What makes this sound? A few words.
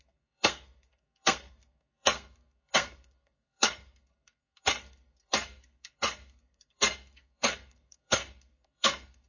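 pistol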